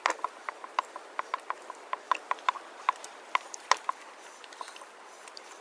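Wooden spoon knocking against a glass mixing bowl while stirring a wet mixture, in quick light taps of about four a second that thin out after about four seconds.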